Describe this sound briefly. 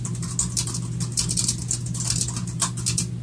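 Typing on a computer keyboard: a few scattered keystrokes.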